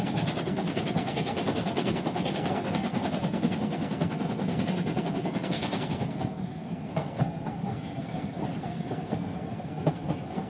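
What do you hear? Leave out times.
Train running along the track: a steady rumble with the clickety-clack of wheels over rail joints.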